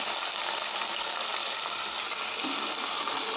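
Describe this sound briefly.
Rat-tail radish pods (moongray) sizzling in hot oil in a pot as a wooden spatula stirs them.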